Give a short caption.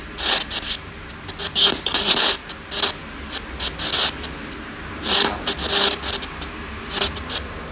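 Spirit box (ANC-Mini ghost box) sweeping through radio frequencies: a steady low hum under short, irregular bursts of static.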